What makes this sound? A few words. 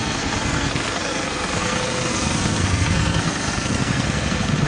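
rumble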